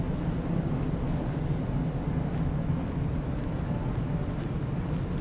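Steady low rumble of passing vehicles.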